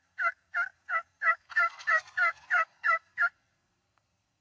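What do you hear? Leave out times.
Wild turkey yelping: a quick run of about a dozen yelps.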